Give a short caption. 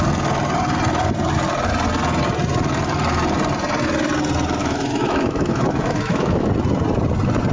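A small passenger boat's engine running steadily while under way.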